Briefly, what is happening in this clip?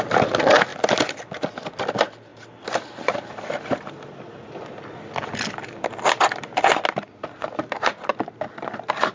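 Plastic shrink wrap crinkling and tearing while a cardboard trading-card box is opened and its wrapped packs are handled, making a busy run of small crackles and taps.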